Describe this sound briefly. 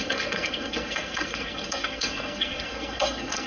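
Irregular clicks, taps and clanks of hand tools and hose clamps as coolant hoses are worked off a VR6 engine.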